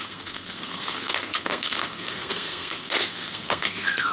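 Plastic bubble wrap crinkling and crackling in irregular bursts as hands handle and squeeze a wrapped part.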